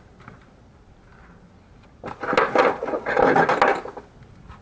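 Metallic clicking and clattering, like hard objects or tools being knocked together and handled. It comes as a burst of about two seconds, a little before the middle, with several sharp knocks in it.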